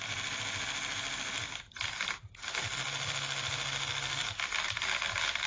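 Small electric motor and gearbox of a homemade toy RC tractor running with a rapid, rattling whir, cutting out briefly twice about two seconds in. The gearbox is broken again.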